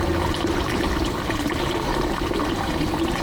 Rue Saint-Mary, Orcet, France - Fontaine devant l'église
20 September 2010